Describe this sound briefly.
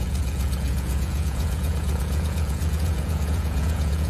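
North American Harvard's nine-cylinder Pratt & Whitney Wasp radial engine starting.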